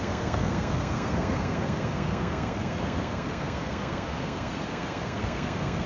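Ocean surf breaking and washing in on a beach: a steady, even rushing of water.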